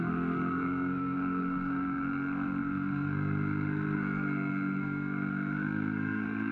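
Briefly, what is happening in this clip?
Aprilia Falco's 998 cc 60-degree V-twin engine running under way on track, heard from a camera mounted on the bike.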